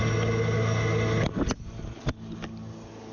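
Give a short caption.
John Deere 1023E sub-compact tractor's three-cylinder diesel engine running at a steady speed.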